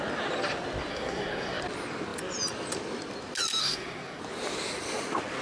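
Steady outdoor background hiss with a few brief chirps and sharp clicks; the loudest is a pair of clicks about three and a half seconds in, and a few smaller clicks come near the end.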